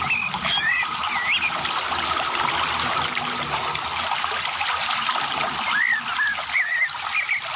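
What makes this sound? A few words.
water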